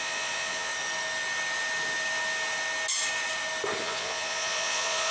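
Small cooling fan of a Fostex D1624 hard-disk recorder running with a steady whine, handled over felt pads on the metal hard-drive housing. There is a click about two and a half seconds in, and near the end the hum grows a little louder with an added tone as the fan rests on the housing. The housing resonates with the fan's vibration, which is the cause of the unit's fan noise.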